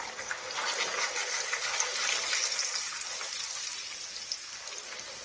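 Puri frying in shallow hot oil in a frying pan: a steady sizzling crackle of bubbling oil, loudest over the first few seconds and easing off toward the end.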